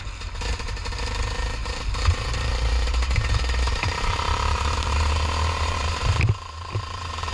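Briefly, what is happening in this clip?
KZ2 shifter kart's 125 cc two-stroke engine heard onboard, running steadily as the kart rolls away.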